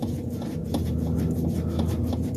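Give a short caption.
Light scraping and a few soft ticks as a gloved hand slowly turns a fine-threaded part onto the snowmobile's carburetor by hand, over a steady low hum.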